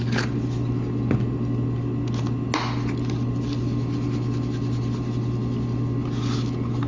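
Steady low hum with a few small clicks from a plastic seasoning shaker bottle being opened and handled, one sharp click near the middle, and a faint shake of powder near the end.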